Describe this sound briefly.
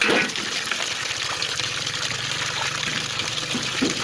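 Water sloshing and splashing as hands scrub potatoes in a metal basin, with a few knocks of potatoes against the basin.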